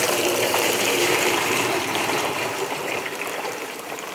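Liquid poured in a steady stream from a plastic pitcher into a bucket, splashing into the liquid already there. The pour is strongest at first and slowly tapers off.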